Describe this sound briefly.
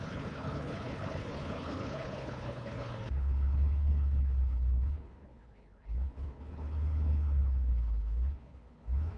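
Heavy truck's diesel engine working as the truck pulls through deep mud, a deep rumble that swells and fades irregularly.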